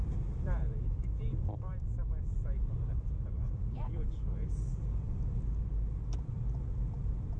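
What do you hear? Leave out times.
Steady low rumble of engine and road noise inside a moving car's cabin.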